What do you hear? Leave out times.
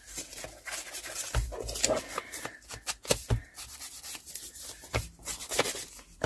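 Ink being dabbed and rubbed around the edges of folded book-page paper: scattered soft taps of the ink applicator on the paper over a faint rubbing, with some paper handling.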